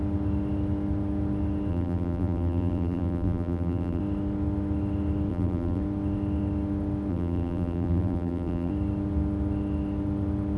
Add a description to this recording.
A very loud cricket and an electric transformer station for Lidl jamming in the night...